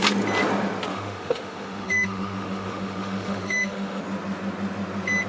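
Nissan Titan's V8 engine running just after starting, settling into a steady idle. A dashboard warning chime beeps four times, about every one and a half seconds.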